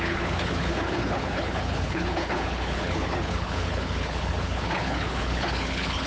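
High-reach demolition excavator at work: a steady low engine hum, with scattered cracks and clatter of breaking building material and falling debris, most marked near the start, about two seconds in and near the end.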